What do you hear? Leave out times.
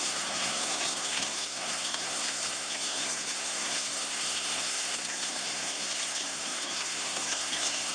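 Heavy downpour falling on wet ground and puddles, a dense, steady hiss of rain with faint scattered ticks of nearby drops.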